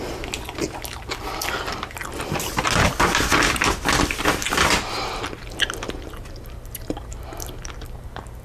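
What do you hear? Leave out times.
Close-miked chewing of a mouthful of sushi burrito (nori, rice and fish).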